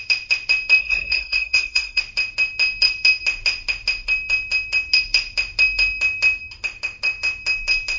Sound effects > Other
Glass applause 8
applause, clinging, FR-AV2, glass, individual, person, Rode, single, solo-crowd, stemware, wine-glass, XY